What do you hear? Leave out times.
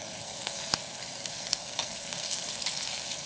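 Fish fillets and whole shrimp sizzling steadily in hot oil on a black griddle plate, with a few sharp clicks of metal tongs against the plate.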